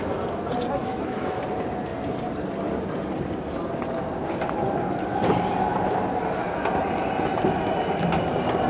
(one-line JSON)
{"title": "berlin, skalitzer straße: 1st may soundwalk (5) - the city, the country & me: 1st may soundwalk (5)", "date": "2011-05-01 23:45:00", "description": "1st may soundwalk with udo noll\nthe city, the country & me: may 1, 2011", "latitude": "52.50", "longitude": "13.42", "altitude": "38", "timezone": "Europe/Berlin"}